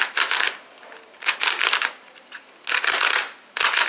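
QiYi windmill cube, a plastic twisty puzzle, being turned rapidly by hand: four quick flurries of clicking, clattering layer turns with short pauses between them.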